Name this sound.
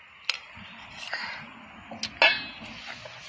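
spoon and bowl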